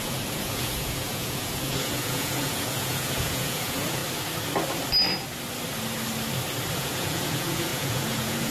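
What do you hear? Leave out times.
Steady frying hiss from shredded cabbage, carrot and capsicum stir-frying in a large aluminium pot.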